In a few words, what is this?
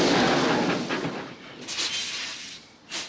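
truck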